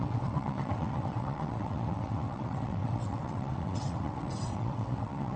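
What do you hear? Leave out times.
Passenger train coaches rolling past on the track with steady wheel noise.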